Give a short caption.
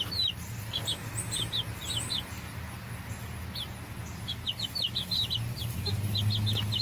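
Young chicks, a little under three weeks old, peeping: many short, high peeps in quick runs.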